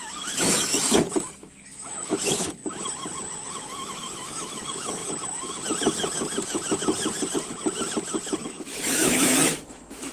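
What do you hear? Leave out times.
Electric scale RC crawler's motor and gears whining as it climbs a rocky dirt trail.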